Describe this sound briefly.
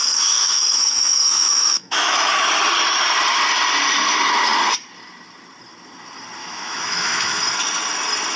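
Crickets chirping under a loud, steady rushing hiss.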